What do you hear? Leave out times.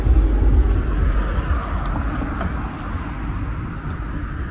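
Street traffic.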